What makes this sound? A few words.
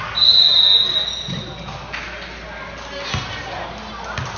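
whistle, basketball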